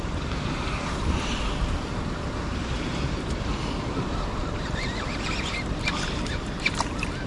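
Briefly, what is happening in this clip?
Wind buffeting the microphone over water lapping against a boat: a steady low rumble and hiss.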